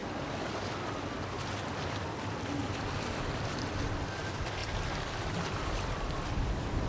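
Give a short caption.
Wind buffeting the microphone, with a steady rumble and a wash of water noise.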